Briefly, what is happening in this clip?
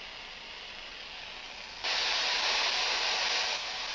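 Spirit box radio sweeping through stations, giving out a steady hiss of static.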